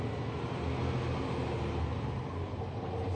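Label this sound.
bus engine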